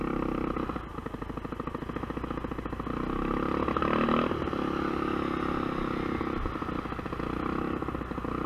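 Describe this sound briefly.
GY6 150cc single-cylinder four-stroke engine of a Honda Ruckus scooter running under way, its note swelling louder several times as the throttle opens and eases off.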